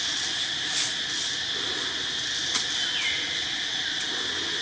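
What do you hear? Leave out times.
A steady, high-pitched insect chorus.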